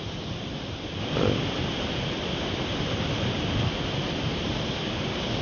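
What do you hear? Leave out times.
A rain-swollen river rushing over rocks.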